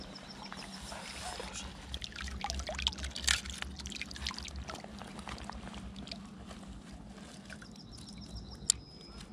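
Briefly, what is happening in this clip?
Shallow river water splashing and trickling as hands and a dripping landing net move in and out of it, with scattered drips falling back onto the surface.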